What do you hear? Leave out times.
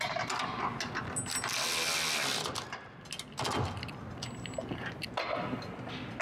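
Hand socket ratchet clicking in quick runs as nuts are run down on the mounting bolts of a rear shock absorber.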